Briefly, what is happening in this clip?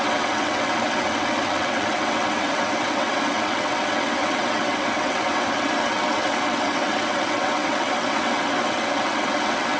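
Handheld QuickFire blow torch hissing steadily as its flame is held on a 3D printer hot end caked in hardened PLA, melting the plastic off.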